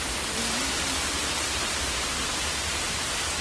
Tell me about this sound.
Light rain in the forest
Light rain in the middle of a "nature walk" in Black River Gorges National Park.